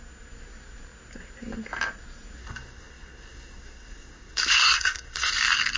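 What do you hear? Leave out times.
Glass beads clattering in a plastic bead box as a hand sifts through them.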